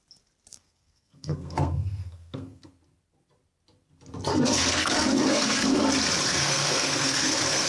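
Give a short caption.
Lever-operated toilet cistern flushing.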